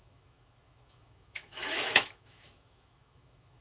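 A brief rustle of paper being handled, ending in a sharp tap on the work surface, about halfway through; quiet otherwise.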